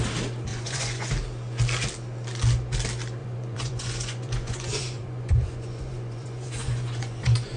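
2018-19 Panini Certified basketball trading cards being handled and dealt off a stack onto piles: stiff card stock sliding and flicking, with a few sharp taps as cards are set down. A steady low hum runs underneath.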